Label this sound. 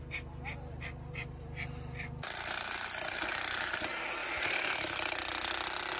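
jackhammer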